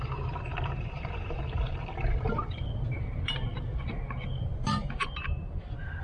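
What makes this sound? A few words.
pouring water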